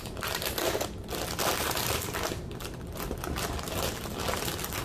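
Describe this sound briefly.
Clear plastic bag crinkling as hands turn and squeeze a bundle of small plastic bead packets, in irregular crackles.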